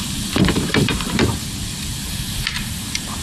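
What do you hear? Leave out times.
Knocks and rattles of a landing net being handled against a plastic kayak.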